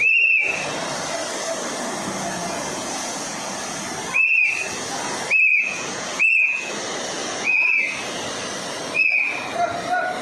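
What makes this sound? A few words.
whistle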